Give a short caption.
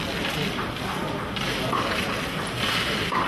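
Tennis balls being struck back and forth on a clay court.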